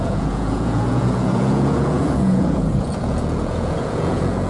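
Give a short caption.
Diesel engine of an Elf minibus running under way, heard from inside the cabin as a steady low drone that rises and falls with the revs.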